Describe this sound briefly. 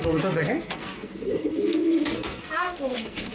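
White Bombay pigeons cooing in a cage: low, rolling coos.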